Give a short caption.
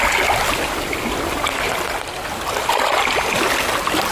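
Small waves lapping and washing over rocks along a rocky shoreline: steady splashing and trickling water that swells and ebbs.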